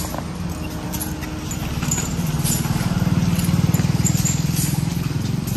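An elephant's iron leg chains clinking in short, scattered clicks as he walks on paving, over a low steady rumble that grows louder about halfway through.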